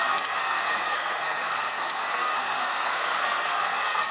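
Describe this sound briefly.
A heat gun blows hot air steadily into a flour-sifter coffee roaster, with a thin high whine running through it. A few sharp pops come from the coffee beans cracking, a sign that the roast is nearly done.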